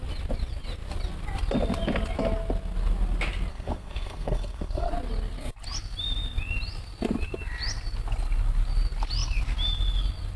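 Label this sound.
birds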